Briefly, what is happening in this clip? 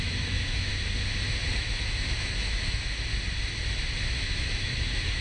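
Porsche 968's 3.0-litre four-cylinder engine running at speed, a low drone buried under a steady rush of wind and road noise on the microphone.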